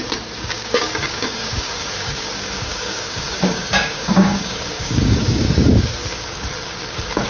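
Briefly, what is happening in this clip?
Chopped vegetables sizzling in hot oil with chili and soy sauce, stirred and scraped around a wide metal pan with a steel spatula and tongs, the metal clicking against the pan.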